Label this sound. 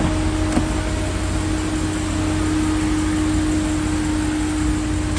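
hum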